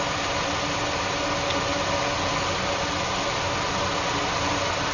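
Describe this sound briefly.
Steady mechanical hum with a few steady tones, as of a machine running in a welding shop.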